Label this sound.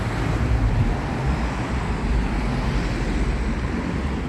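traffic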